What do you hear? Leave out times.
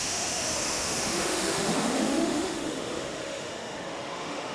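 Panavia Tornado's twin RB199 jet engines as the jet passes low overhead: a loud rushing whine with a rumble that cuts in abruptly, sweeps in pitch as the aircraft goes over.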